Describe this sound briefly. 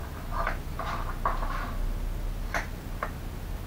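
Scissors cutting long hair.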